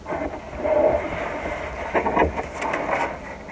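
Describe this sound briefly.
Thin cut paper rustling and crinkling as a folded paper snowflake is slowly opened out by hand, with a few light ticks of paper against the table.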